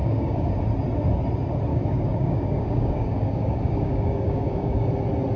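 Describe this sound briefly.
Canada Line Hyundai Rotem metro train running through a tunnel, heard from inside the car.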